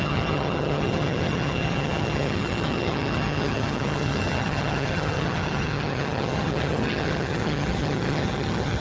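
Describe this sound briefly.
Boeing 737-400's CFM56 jet engines running at high thrust as the airliner rolls at speed down a wet runway, their steady roar carrying a high whine.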